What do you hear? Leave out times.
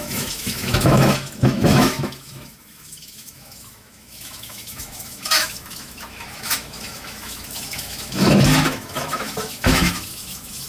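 Kitchen tap running into a sink, with repeated knocks and clatters of things being handled under the water.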